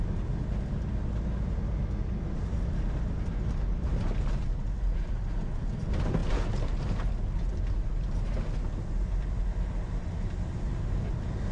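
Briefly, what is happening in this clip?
Semi truck driving: a steady low drone of engine and road noise, with a few brief louder swishes along the way.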